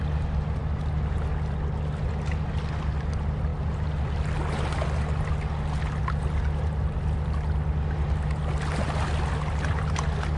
Langel, Köln, Deutschland - Rheinufer / Bank of the Rhine
Wellen plätschern, im Hintergrund brummt ein kleines Schiff. / Waves rippling. In the background hums a little ship.